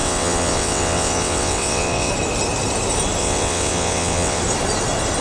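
Steady background hiss with no distinct sounds: room tone of the recording between spoken lines.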